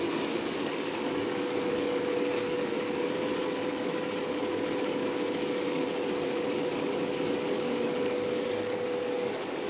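BAI multi-needle commercial embroidery machines running, stitching lettering at speed: a steady fast mechanical stitching noise with a constant hum under it.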